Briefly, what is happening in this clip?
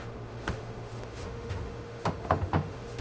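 Dough being portioned by hand with a plastic bench scraper on a steel worktable and the pieces set into a plastic proofing tray: irregular knocks and taps over a steady hum of kitchen equipment.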